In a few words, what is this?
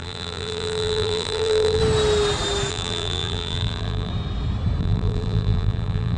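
ducted fan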